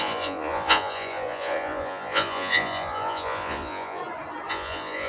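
Metal spoon clinking and scraping on a glass tabletop in a handful of sharp taps spread over several seconds, as it is pushed under paper banknotes to scoop them up.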